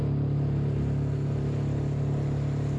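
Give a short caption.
Outboard motor on an inflatable dinghy running steadily under way.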